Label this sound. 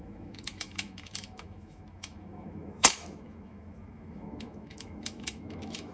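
air rifle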